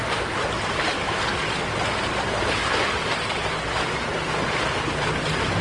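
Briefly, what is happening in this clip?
Wind and water rush.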